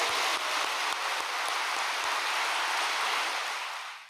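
A large audience applauding with steady, dense clapping that fades out near the end.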